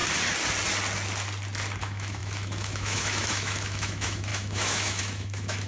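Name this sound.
plastic bag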